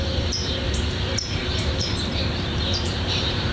Soundscapes > Nature
6AM California Birdsong
recorded in the early morning with a couple of Primo EM272s thru an H4- cleaned up with a little bit of EQ and compression to reduce the sharpness!
ambiance, ambience, ambient, atmosphere, background, background-sound, binaural, birds, field-recording, general-noise, nature, soundscape